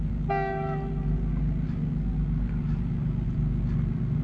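WDG-4G diesel freight locomotive approaching with a steady low engine rumble. Its horn gives one short blast about half a second in, lasting under a second.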